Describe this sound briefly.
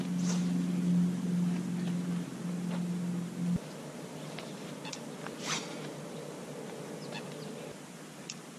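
Spinning reel being cranked with a steady whir, broken by a few quick swishes of the rod and line as the lure is cast, each a short sharp sweep.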